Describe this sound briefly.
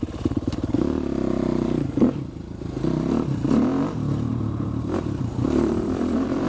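Husqvarna TXC250 dirt bike's single-cylinder engine running at low, fairly steady revs on a rough downhill dirt trail.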